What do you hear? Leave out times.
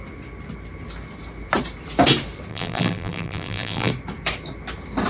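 Knocks and thumps of a hard-shell wheeled suitcase being handled and stood upright on the floor.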